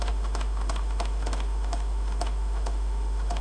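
Typing on a computer keyboard: quick, irregular key clicks, several a second, over a steady low hum.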